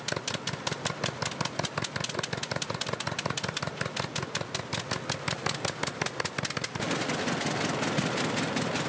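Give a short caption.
Hart-Parr 18-36 tractor's two-cylinder horizontal engine running with an even, rapid firing beat.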